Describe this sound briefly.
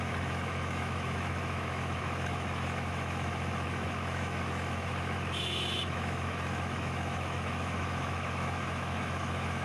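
Swaraj 735 XT tractor's three-cylinder diesel engine running steadily while pulling a loaded trolley, heard from the driver's seat.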